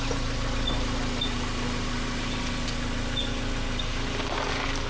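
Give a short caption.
Subaru Impreza's flat-four engine idling steadily.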